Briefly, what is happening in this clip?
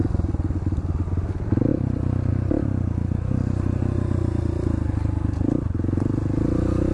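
Dirt bike engine running under throttle on a rough trail.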